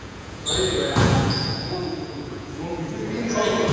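A basketball strikes hard about a second in, with high sneaker squeaks on the court floor and players' voices.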